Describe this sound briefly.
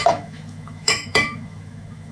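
Metal spoon clinking against a ceramic dish while stirring a thick liquid marinade.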